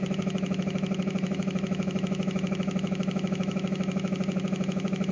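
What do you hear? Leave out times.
Belt-driven reciprocating air compressor running, its electric motor driving the piston pump with a fast, even pulse as it fills the tank. Pressure is still building toward the pressure switch's cut-out.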